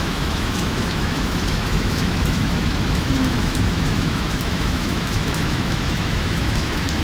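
Heavy rain falling in a thunderstorm: a steady, even hiss of rain with scattered sharp drop ticks.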